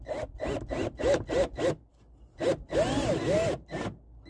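Cordless drill driving a 2.5-inch screw through the mounting bracket into the wood of the house, pulsed on the trigger: about seven quick bursts, each a short rise and fall of motor pitch, then a longer run of almost a second.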